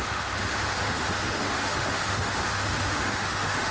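An engine running steadily, a low hum under a wash of noise.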